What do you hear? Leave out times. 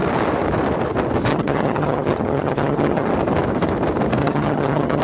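Steady wind rushing and buffeting over the microphone at the bow of a moving wooden boat, mixed with the boat's running noise.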